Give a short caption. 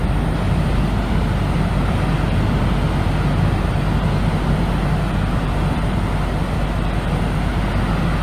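Steady deep brown noise, a continuous low rushing hiss with no rise and fall.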